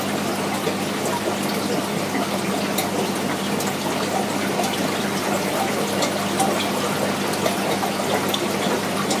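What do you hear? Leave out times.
Aquarium water trickling and bubbling steadily, with many small bubbly ticks and a steady low hum underneath.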